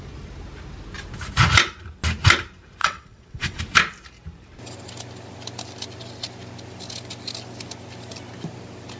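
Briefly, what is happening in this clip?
Kitchen knife working an apple on a wooden cutting board.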